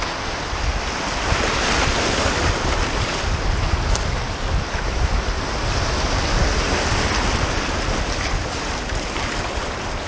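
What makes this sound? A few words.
river water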